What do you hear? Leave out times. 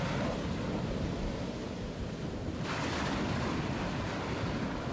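Ocean surf breaking on a beach.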